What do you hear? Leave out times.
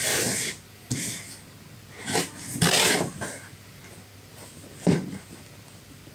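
Cardboard packaging being handled: a headphone retail box knocking and scraping against its shipping carton, about half a dozen short knocks with a soft rustle among them.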